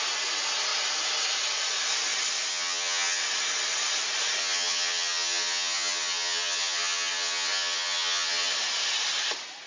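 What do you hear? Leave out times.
Plasma torch of a 120 A CNC plasma cutter hissing loudly and steadily while cutting 14 mm stainless steel.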